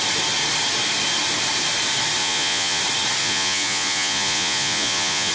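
Large wood-cutting bandsaw running with a loud, steady hiss as its blade cuts through short log sections.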